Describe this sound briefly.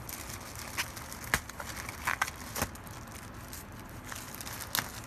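Thin clear protective plastic seat covers crinkling as a hand handles them, with scattered sharp crackles.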